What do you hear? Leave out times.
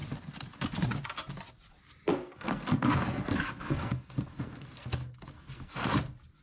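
Cardboard box and packing rustling and scraping in irregular spells as a chainsaw is pulled out of it.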